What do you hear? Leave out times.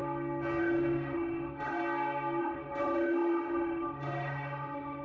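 The church bells of the Brugg Reformed church ringing a continuous peal: a quick, unbroken run of overlapping strokes. Each stroke rings on with a deep hum that swells and fades beneath the strikes.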